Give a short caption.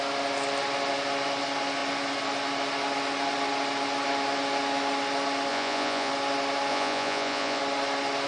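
Steady hum of several fixed tones over an even hiss, from a running household machine such as a fan.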